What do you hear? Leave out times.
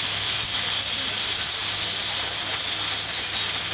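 Stick welding: the arc crackles and hisses steadily over a low hum.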